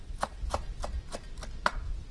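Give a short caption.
A kitchen knife chopping a pile of fresh leafy herbs on a wooden cutting board: quick, irregular knocks of the blade on the board.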